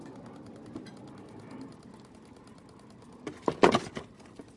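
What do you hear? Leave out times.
Scattered sharp clinks and knocks of metal vise parts and tools being handled on a workbench, about half a dozen hits spread out over a faint steady background.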